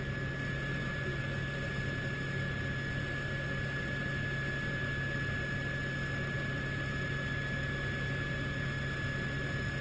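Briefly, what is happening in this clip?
Helicopter in steady flight heard from inside the cabin: constant rotor and engine noise with a low hum and a steady high whine.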